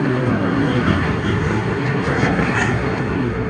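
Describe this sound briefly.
Gulls calling a few times.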